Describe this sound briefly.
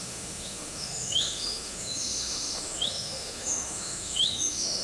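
Birds calling.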